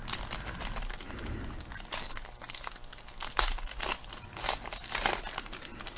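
Foil trading-card pack crinkling and tearing as it is ripped open by hand, the wrapper rustling in irregular crackles as the cards are pulled out.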